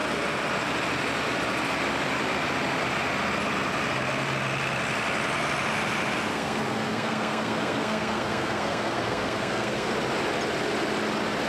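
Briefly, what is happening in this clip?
Diesel engines of large farm tractors, Fendt Vario and John Deere, running as they drive past one after another in a slow convoy.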